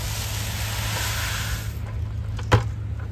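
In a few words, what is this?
pouring granules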